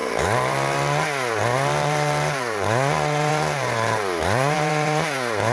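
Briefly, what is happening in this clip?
Stihl MS382 two-stroke chainsaw ripping a log lengthwise.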